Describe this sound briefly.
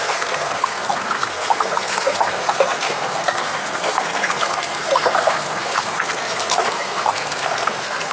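Running water trickling and babbling steadily, like a small stream, with many small irregular splashes.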